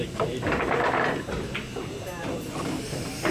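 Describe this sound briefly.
Indistinct background chatter in a bar, with pool balls clicking together several times as they are gathered into a wooden triangle rack.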